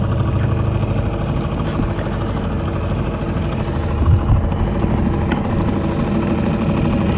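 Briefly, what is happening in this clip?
Small 6-horsepower outboard motor idling steadily on a rental fishing boat.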